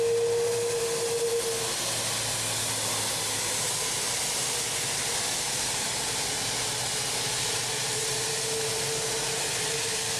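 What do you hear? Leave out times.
Jet engines of an Airbus A330-200F freighter running at taxi power, a steady rushing jet noise.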